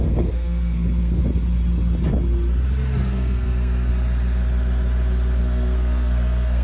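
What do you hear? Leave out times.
2005 Chevrolet C6500 rollback tow truck's engine running with a steady hydraulic whine while the aluminium bed is worked, with occasional clunks.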